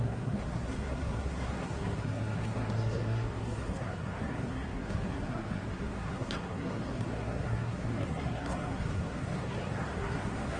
Ανθυπασπιστού Μιλτιάδη Γεωργίου, Ξάνθη, Ελλάδα - Central Square/ Κεντρική Πλατεία- 10:15
People talking, people passing by, woman laughing, distant traffic.